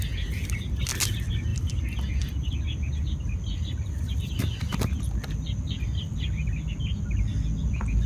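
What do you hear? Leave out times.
Riverside ambience: many small birds chirping, a steady high insect drone and a low background rumble, with a few sharp clicks and rustles from the cast net being handled.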